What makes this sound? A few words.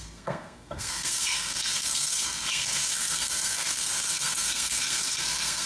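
water tap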